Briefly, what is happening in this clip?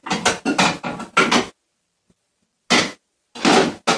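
A kitchen drawer knocking and rattling as a toddler climbs into it and bumps it about.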